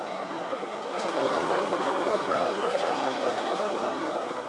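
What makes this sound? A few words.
bus engine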